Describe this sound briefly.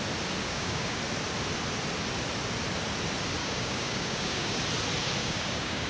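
Large waterfall rushing: a steady, even wash of falling water with no breaks.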